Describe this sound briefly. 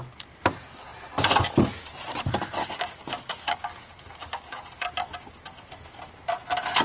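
Goat with its head inside a plastic garbage can, licking and nosing at the bottom.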